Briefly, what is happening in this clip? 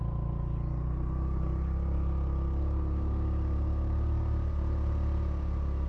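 Motorcycle engine running steadily while riding.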